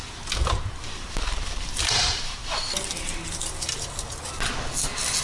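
Cooking at a stovetop: a few sharp knocks and clatters of a frying pan, the loudest about two seconds in, then a hiss of chicken breasts frying in oil in the second half.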